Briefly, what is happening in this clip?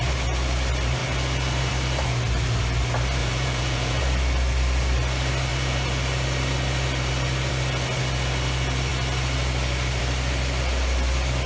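BMW S85 5.0-litre V10 idling while the VANOS bleed routine drives the camshaft adjusters back and forth to push trapped air out of the VANOS system.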